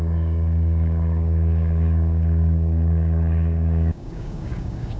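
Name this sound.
electric motor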